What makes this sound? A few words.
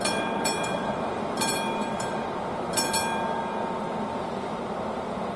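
crossing bell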